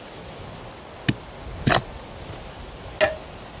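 A few sharp wooden knocks about a second apart, the loudest about three seconds in, as an axe head is worked down the hickory handle onto its newly carved shoulder.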